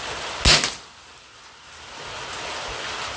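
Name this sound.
air rifle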